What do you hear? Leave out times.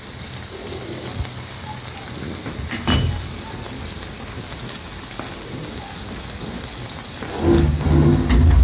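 Peeled prawns sizzling steadily on a hot grill pan.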